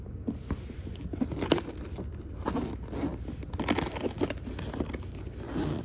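Zipper of a fabric-covered hard-shell case being pulled open, with scraping and rustling handling noise and a sharp click about one and a half seconds in.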